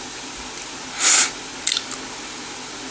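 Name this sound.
fork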